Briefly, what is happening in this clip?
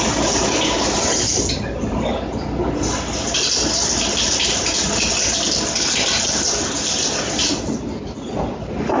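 Kitchen tap running as mustard is rinsed off a knife blade.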